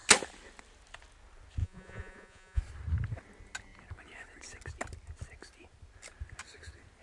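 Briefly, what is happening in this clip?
A bow being shot.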